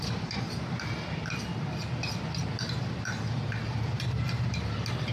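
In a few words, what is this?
steel bowl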